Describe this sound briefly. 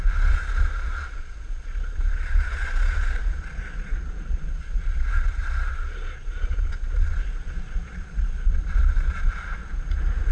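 Wind buffeting the microphone of a camera carried on a ski run.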